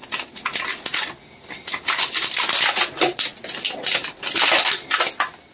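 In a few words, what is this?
plastic film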